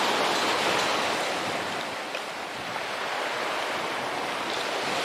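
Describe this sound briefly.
Sea waves washing onto a pebble shore.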